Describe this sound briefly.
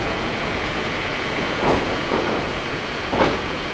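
Ex-London Underground 1938 Tube stock Class 483 electric train running past and drawing away, its wheels knocking over rail joints. The rumble fades as it goes.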